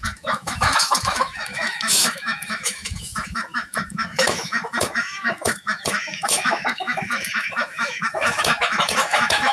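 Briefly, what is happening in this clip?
Chickens clucking close by, with many sharp knocks of a blade striking a wooden chopping block, the knocks the loudest sounds.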